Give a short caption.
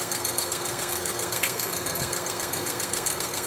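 Electric fan running with a steady hum and whir.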